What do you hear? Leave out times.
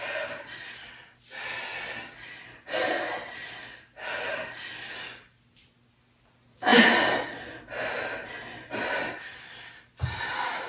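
A woman breathing hard from exertion during a kettlebell squat set.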